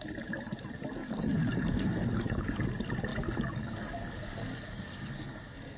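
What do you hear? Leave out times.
Scuba diver breathing through a regulator, heard through the camera's underwater housing: four slow breath cycles, each a hissing inhalation through the regulator and a long gurgling rush of exhaled bubbles.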